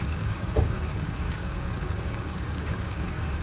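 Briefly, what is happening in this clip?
Sugar and corn syrup boiling hard in a saucepan, a steady bubbling hiss.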